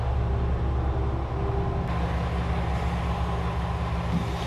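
JR West KiHa 120 diesel railcar's engine idling, a steady low hum with a faint higher tone over it.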